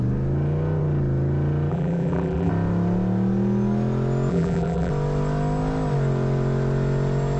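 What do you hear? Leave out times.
Turbocharged 6.0 L LQ4 V8 at wide-open throttle, heard from inside the cabin.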